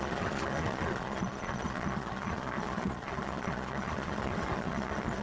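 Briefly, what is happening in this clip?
Small motorboat's engine running steadily at low revs as the boat creeps slowly in toward shore.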